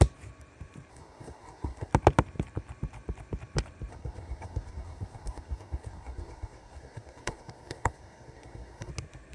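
Fingers poking and squishing sticky green slime, making rapid wet pops and clicks. The loudest cluster of pops comes about one and a half seconds in, and they thin out near the end.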